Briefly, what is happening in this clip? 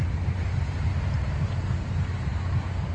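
Steady road traffic passing on a busy road, mixed with a low, buffeting rumble of wind on the microphone.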